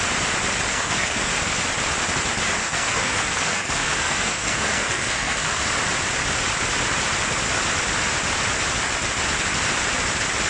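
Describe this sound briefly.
Strings of red Chinese firecrackers going off in a dense, unbroken rattle of rapid bangs at a steady loudness.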